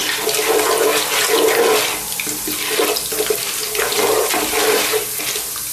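Chana dal and whole spices sizzling in hot sunflower oil in a pot, stirred with a wooden spoon: a steady frying hiss with small crackles, easing slightly about halfway through.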